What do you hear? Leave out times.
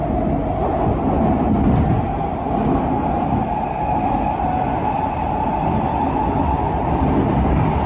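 Kawasaki–CSR Qingdao Sifang C151B metro train heard from inside the car, running in a tunnel.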